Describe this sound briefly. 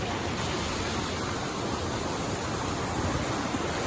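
Waterfall: water pouring and rushing steadily, one constant even noise with no break.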